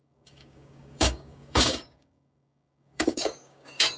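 Two sharp hammer blows on a steel punch held on the rivets of a chainsaw bar's replacement sprocket nose tip, peening the rivets over to lock the tip in. Lighter metallic clinks follow near the end.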